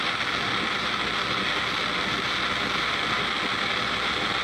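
Handheld gas torch burning with a steady hiss as its flame heats a lump of silver in a plaster of Paris mould to melt it.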